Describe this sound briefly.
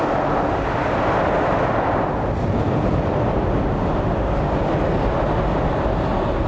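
Steady, loud rumbling rush of a cruise boat under way on a canal.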